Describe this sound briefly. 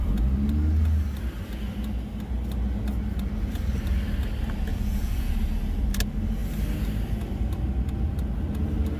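Car engine running with steady tyre and road rumble as the car drives along.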